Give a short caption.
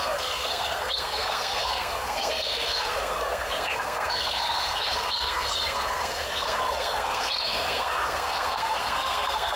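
A chorus of many birds calling in short, overlapping chirps and squawks.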